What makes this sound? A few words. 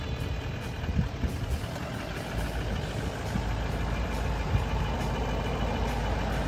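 vehicle engine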